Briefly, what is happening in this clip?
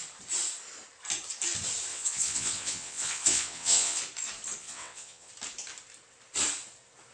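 Two dogs play-wrestling on a hardwood floor: a busy, irregular scuffle of paws and claws scrabbling on the wood, mixed with dog vocal noises and short whimpers. It is rough but friendly play.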